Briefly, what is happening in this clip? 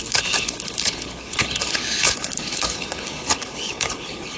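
Metal scraper blade scraping and chipping at damp clay and gravel in an earth bank, with loose dirt pattering down.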